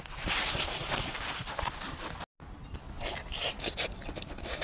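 Close-miked eating sounds: a person chewing with many small wet clicks and mouth noises. The sound breaks off briefly a little before the middle, then goes on as biting and chewing of soft, sticky braised pork with its skin.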